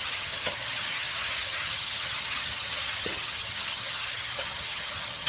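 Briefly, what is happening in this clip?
Chicken and lemongrass stir-frying in hot oil in a metal wok: a steady sizzling hiss.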